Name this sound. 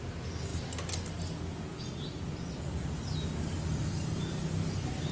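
engine hum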